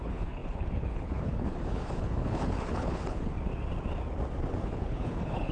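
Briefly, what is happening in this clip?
Motorcycle riding at steady cruising speed: wind rushing over a helmet-mounted microphone above the drone of the Yamaha Tracer 9 GT's 890 cc three-cylinder engine.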